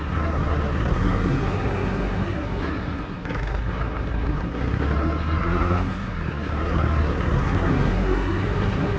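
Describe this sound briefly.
Tractor engine running steadily.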